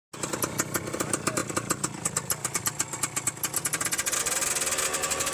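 Custom motorcycle engine running through a short straight exhaust pipe, a fast train of sharp exhaust pulses, revved by hand on the throttle so the revs climb about four seconds in.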